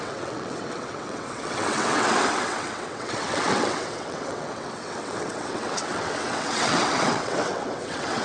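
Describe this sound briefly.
Small waves washing up on a sandy shore.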